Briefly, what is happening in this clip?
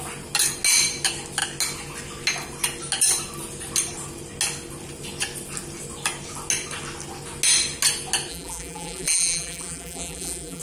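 Metal spoon clinking and scraping against a ceramic bowl as food is stirred in it: about twenty irregular clinks.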